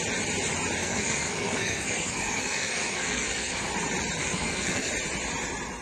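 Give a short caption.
Rajdhani Express, a WAP-7 electric locomotive and LHB coaches, running through at about 130 km/h. A rush builds as it approaches.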